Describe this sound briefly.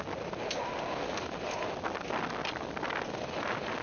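Wind rushing over a helmet camera's microphone and mountain bike tyres rolling fast on a dirt trail, with frequent sharp clicks and rattles as the bike jolts over roots and rocks.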